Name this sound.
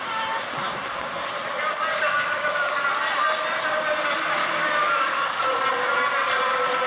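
crowd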